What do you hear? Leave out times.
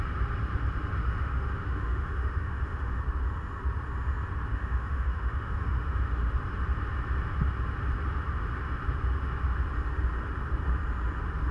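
Wind rushing over the microphone of a camera carried in paragliding flight: a steady low buffeting rumble with a hiss above it.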